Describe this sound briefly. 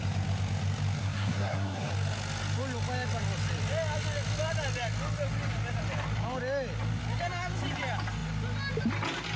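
Heavy diesel engine of a working excavator running steadily.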